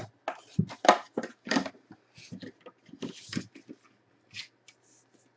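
Trading cards in hard plastic holders being handled and set into a wooden box: an irregular string of short clicks, taps and rustles that dies away about four and a half seconds in.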